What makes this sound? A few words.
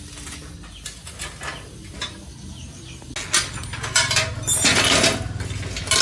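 metal tools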